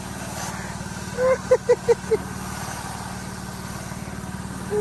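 Steady low mechanical drone with a fast even pulse from a spinning airplane ride's drive machinery. About one and a half seconds in, a voice gives five short quick notes.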